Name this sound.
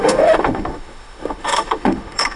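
wooden panel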